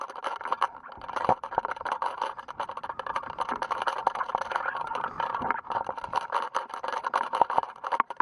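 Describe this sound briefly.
Handling noise from an action camera on a fishing line, scraping and rattling against the boat as it is carried and swung overboard.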